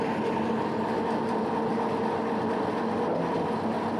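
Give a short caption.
Small Köf II (DB class 323) diesel shunting locomotive running steadily at idle, a constant hum, while it rides the turning turntable.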